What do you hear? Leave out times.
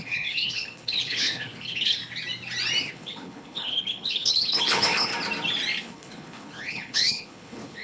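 Caged canaries singing: long, rapid warbling trills and chirps.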